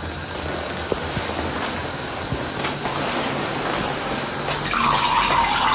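Domestic cat urinating into a toilet bowl: a faint trickle of liquid into water that starts about four and a half seconds in, over a steady faint hiss.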